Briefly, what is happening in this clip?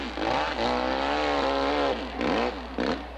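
Hillclimb dirt bike engine driving the bike up a steep dirt slope.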